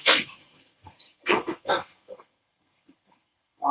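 A few faint, short voice-like calls in a row, with a longer pitched call starting right at the end.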